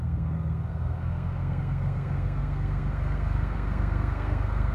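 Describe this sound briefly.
Light single-engine airplane's piston engine and propeller running at taxi power, a steady drone that grows gradually louder as the plane taxis closer.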